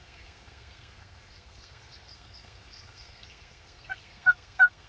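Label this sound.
turkey call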